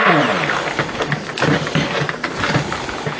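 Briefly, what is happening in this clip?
Handheld stick blender run in short bursts in thick cold-process soap batter, its motor whining up and down in pitch with each burst, several times.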